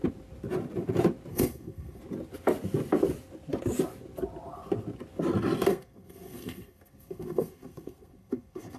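Scissors cutting into a cardboard toy box: irregular snips and scraping rustles of blade on carton, with two sharp clicks, one about a second in and a louder one about five and a half seconds in.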